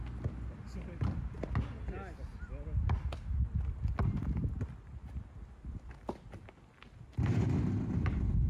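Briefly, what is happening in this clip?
Basketball bouncing on an outdoor asphalt court.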